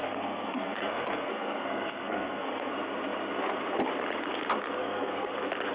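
Static on a police cruiser's dashcam audio feed: a steady hiss with irregular sharp crackling clicks.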